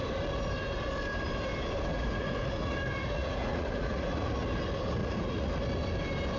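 Empty hopper cars of a freight train rolling past at close range: a steady, loud rumble of steel wheels on the rails, with faint steady high-pitched ringing tones above it.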